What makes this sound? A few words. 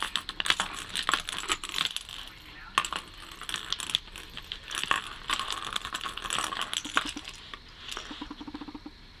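cat toy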